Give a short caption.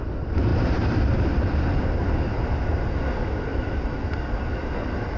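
JR West 223 series electric train running on the line, heard from the front cab.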